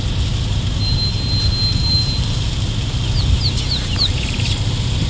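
A small bird whistling over the low steady rumble of a vehicle. First comes one long high note, then about four short falling notes and a brief rapid trill.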